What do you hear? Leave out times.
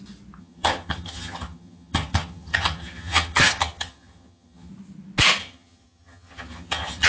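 Plastic toy revolver snapping sharply as its trigger and hammer are worked, about five loud clicks spread out, with plastic clacking and rattling of handling between them.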